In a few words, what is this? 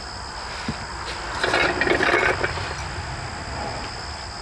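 engine side plate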